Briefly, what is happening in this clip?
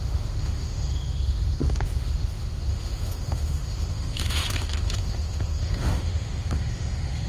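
Forest ambience: a steady high insect drone over a steady low rumble, with a few scattered clicks and rustles of monkeys moving over leaf litter.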